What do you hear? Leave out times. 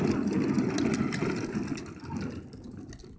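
Hard plastic wheels of a toddler's ride-on push car rolling over asphalt.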